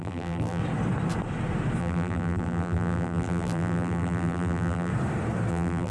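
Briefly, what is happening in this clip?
A car on the move.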